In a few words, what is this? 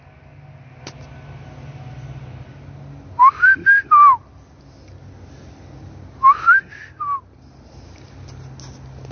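wild turkey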